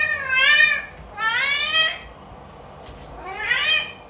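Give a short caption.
A long-haired cat meowing repeatedly: six drawn-out meows with short pauses between them, several rising in pitch.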